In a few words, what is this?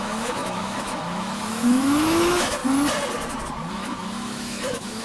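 car engine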